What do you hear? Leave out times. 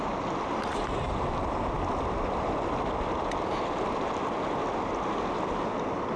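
Steady rush of river current running over rocks and riffles.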